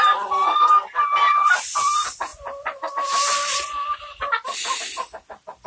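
Chickens calling: long drawn-out notes held on one pitch for a second or more, then a quick run of short clucks near the end, with a few brief hissy rustles in between.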